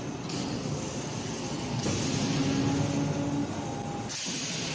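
Steady machinery noise from an electric screw forging press line, with a loud hiss that swells about two seconds in and again near the end.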